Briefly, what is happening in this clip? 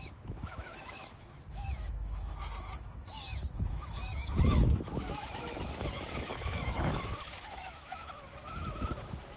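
Radio-controlled car driving on a track, its high whine rising and falling as the throttle is worked.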